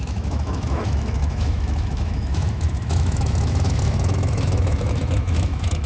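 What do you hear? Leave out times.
Drag-race car engines running loud, a deep steady rumble.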